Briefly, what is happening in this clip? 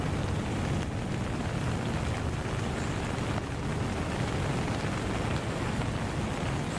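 Steady rain falling, with a few faint high chirps now and then.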